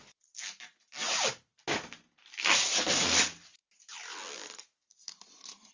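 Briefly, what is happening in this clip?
Clear plastic packaging crinkling and protective film tearing as it is peeled off a 3D printer's glass panels, in a run of irregular rustles.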